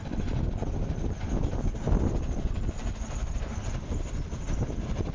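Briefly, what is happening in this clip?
Steam logging tractor running as it drives along, a steady mechanical chuffing and rattling, with wind buffeting the microphone.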